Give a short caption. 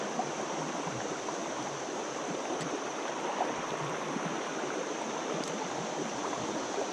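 River water rushing over a shallow rocky riffle.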